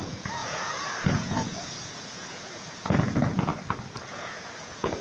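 Aerial fireworks shells bursting: a single bang about a second in, a quick run of several bangs just after three seconds, and another single bang near the end.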